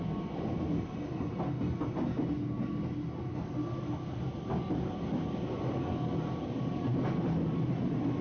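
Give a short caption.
On-board running sound of a Tokyo Metro 17000 series train.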